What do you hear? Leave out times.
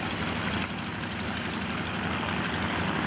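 Pitts S-1S aerobatic biplane's piston engine and propeller running hard through aerobatic manoeuvres.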